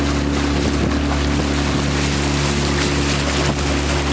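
Outboard motor running at a steady speed as a small boat travels across a lake, with a steady rush of wind and water.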